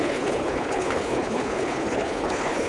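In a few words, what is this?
footsteps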